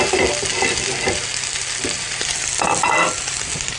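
Steaks searing in a very hot frying pan: a steady sizzle with fine crackles of spitting fat, louder for a moment about three seconds in.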